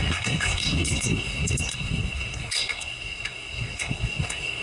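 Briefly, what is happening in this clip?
Irregular sharp metal clicks and clinks as the steel bars and latch pin of a deer cart are handled and fitted together.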